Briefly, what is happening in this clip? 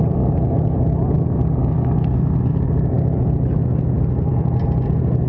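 Party boat's engine running with a steady low drone.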